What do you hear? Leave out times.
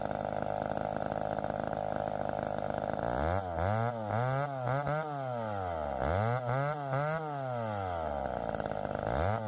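McCulloch 10-10 two-stroke chainsaw cutting through a log.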